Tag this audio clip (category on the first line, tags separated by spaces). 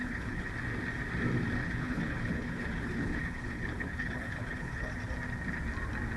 Soundscapes > Nature
data-to-sound modified-soundscape nature phenological-recording weather-data